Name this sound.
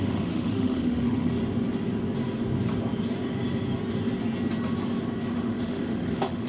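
tram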